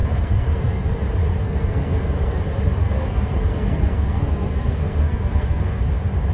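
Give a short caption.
Steady running noise inside a moving passenger train: a low rumble of wheels on the track.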